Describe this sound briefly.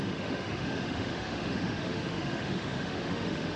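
Inside a FEVE narrow-gauge train running slowly: the steady rumble of the running gear under the carriage.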